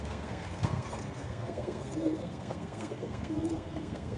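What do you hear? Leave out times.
Kasni fancy pigeon cooing.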